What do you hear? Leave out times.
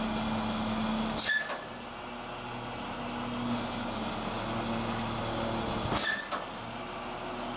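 Garbage-truck engine running steadily while the hydraulic cart tipper cycles.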